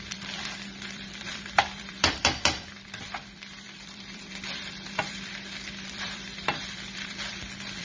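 Fried rice sizzling in a nonstick wok while a spatula stirs and tosses it. Scattered taps and scrapes of the spatula against the pan sound over the steady sizzle, with a quick cluster of them about two seconds in. The sound cuts off abruptly near the end.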